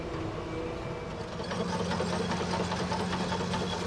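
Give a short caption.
Volvo hooklift truck's hydraulics whining in gliding tones as the tipped container is lowered, over its running diesel engine.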